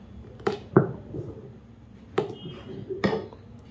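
Steel ladle stirring thick rice-and-lentil batter in a glass bowl, clinking sharply against the glass about five times.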